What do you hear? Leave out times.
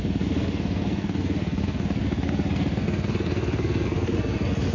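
Sport ATV engine running steadily while the quad is ridden along a rocky dirt trail, heard close up from the rider's seat.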